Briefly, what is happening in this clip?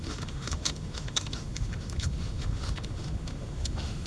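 Close-up chewing of raw fish: many small, irregular wet clicks and crunches over a steady low rumble.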